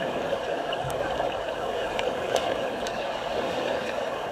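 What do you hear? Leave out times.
Muffled underwater churning and bubbling of swimmers kicking and stroking in a pool, recorded from underwater.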